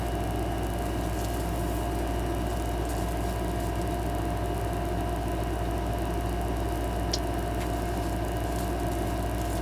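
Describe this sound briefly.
Steady hum of a running machine: a constant low drone with a few steady whining tones over an even hiss, unchanging throughout.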